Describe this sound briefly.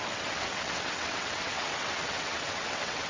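Steady rush of a small mountain creek tumbling over rocks and a small waterfall.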